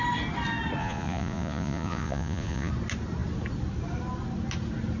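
A rooster crowing faintly in the distance, its call falling away in the first second and a half, then two sharp clicks about a second and a half apart over a steady low background hum.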